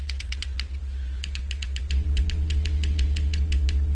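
Electrical mains hum, jumping up louder a little after two seconds in, with a rapid run of light, evenly spaced clicks, about eight a second, over it.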